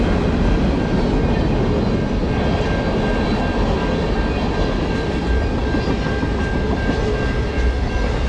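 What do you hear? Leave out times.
Long freight train of tank cars and autorack cars rolling past on the near track: steady wheel-on-rail noise, with a thin high ringing tone over it.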